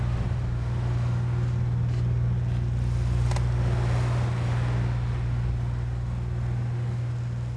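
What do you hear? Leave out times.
A ship's engines running with a steady low drone over wind and sea noise on deck.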